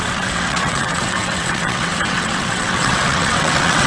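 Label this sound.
diesel engine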